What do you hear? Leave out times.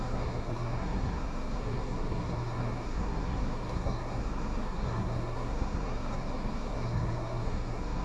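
Steady low drone of a car driving.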